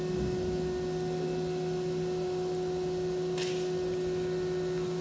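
A steady, even hum holding the same low pitch throughout, with a brief soft crackle about three and a half seconds in.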